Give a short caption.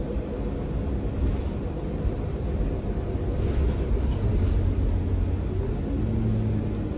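Cummins L9 diesel of a 2022 New Flyer XD40 bus, heard from inside the cabin, with an Allison automatic transmission. The engine drone is steady, rises and falls in pitch in places, and has a low road rumble under it.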